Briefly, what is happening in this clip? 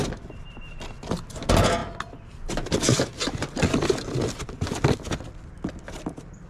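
Irregular knocks, clicks and rustles of parts being handled: a new condenser fan motor lifted from its cardboard box and handled with its fan blade on the sheet-metal top of a heat pump's outdoor unit.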